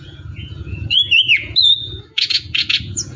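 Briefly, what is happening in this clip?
Caged chestnut-capped thrush (anis kembang) singing in loud bursts of sharp, high whistled notes, quick slurred glides and rapid chattering runs, with short pauses between phrases.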